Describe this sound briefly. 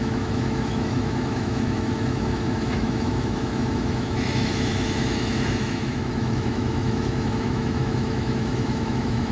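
Timesavers 37-inch wet belt grinder running with a steady hum as its conveyor carries a part through.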